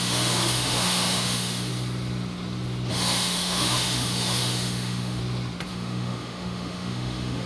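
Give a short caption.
Tree-removal work.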